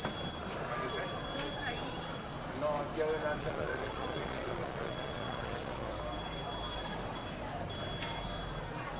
chome asakusa, tokyo - wind bells
Tokyo, Japan